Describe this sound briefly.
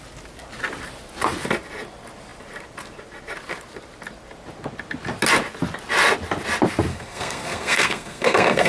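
Dry stalks and woven split-bamboo rustling and scraping as the rim of a hand-woven winnowing basket is bound.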